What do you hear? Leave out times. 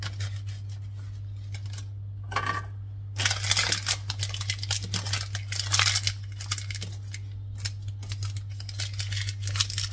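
Kitchen handling sounds: dishes and utensils clinking and scraping.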